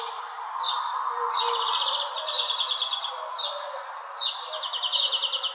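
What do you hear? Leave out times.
Songbirds singing in a park: short, rapid trilled phrases follow one another throughout, over a steady background hiss.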